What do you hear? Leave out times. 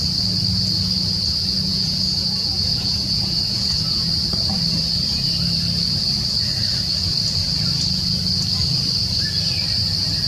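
Steady, high-pitched insect chorus over a low background rumble.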